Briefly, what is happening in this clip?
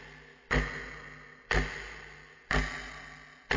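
Clock-like ticking.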